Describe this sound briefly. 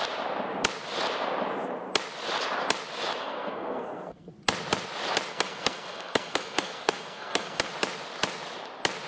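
FSN-01 semi-automatic rifle firing.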